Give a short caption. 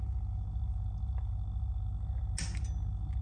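Adjustable bed base's massage vibration motor running with a steady low hum.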